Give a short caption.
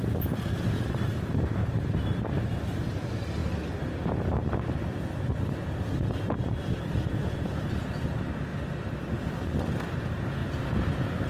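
Road and traffic noise heard while riding a motorbike through city streets.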